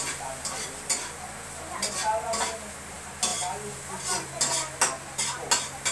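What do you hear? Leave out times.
A cooking utensil stirring and scraping food in a wok.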